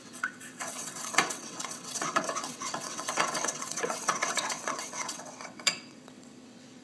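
A spoon stirring soy sauce in a ceramic bowl: a run of small irregular scrapes and clinks against the bowl, ending with one sharper tap a little after five and a half seconds in.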